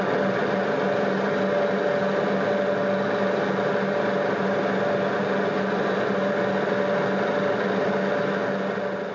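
Film projector running: a steady mechanical whirr and hum that fades out near the end.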